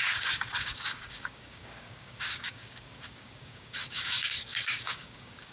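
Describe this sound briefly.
Square sheet of origami paper being handled, folded and creased by hand against a tabletop: crisp rustling and sliding in repeated spells with short pauses between them.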